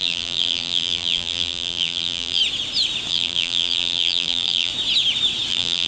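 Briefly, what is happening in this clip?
A large flock of young chicks peeping all at once: a dense, unbroken chorus of short high chirps.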